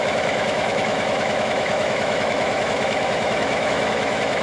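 Antonov An-2's Shvetsov ASh-62 nine-cylinder radial engine running steadily with a fast, even firing beat, shortly after a cold start, its propeller turning.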